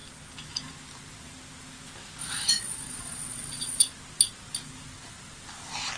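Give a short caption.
Pearl beads clicking lightly against a plate as fingers pick them up for threading: about six small, separate clinks.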